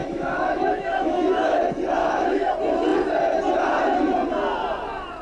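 A large rally crowd's many voices calling out together in response to the speaker, fading away near the end.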